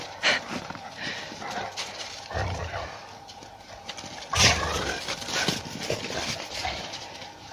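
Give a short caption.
Puppies and an adult dog romping on snow: irregular scuffling and crunching of paws and footsteps.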